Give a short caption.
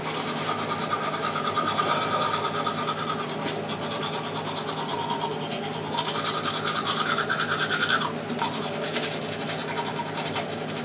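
Close, continuous scrubbing and rubbing.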